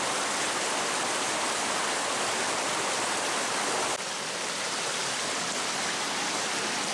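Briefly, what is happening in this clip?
A small mountain brook rushing over rocks and little cascades, heard up close as a steady wash of water noise.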